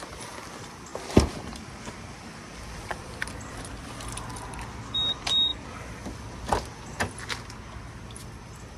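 Sounds at a parked car: a single heavy thud about one and a half seconds in, two quick high beeps just past the middle, and a few light clicks later on, over a low steady vehicle rumble.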